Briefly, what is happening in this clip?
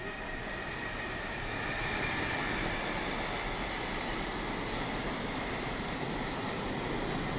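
Freight train hauled by a JR Freight EF210 'Momotaro' electric locomotive passing through the station at speed.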